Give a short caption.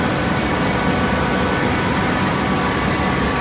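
Horizontal hydraulic baler running: a steady hum with several held tones from its hydraulic power unit.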